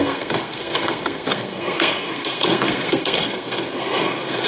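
Small scattered clicks and scrapes of plastic model railway sleepers being slid in under the rails of flexi-track by hand, with one sharper click about two seconds in.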